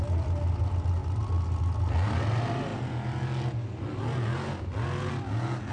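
Monster truck engine running with a heavy low rumble, then from about halfway through revving up and down in short repeated blips.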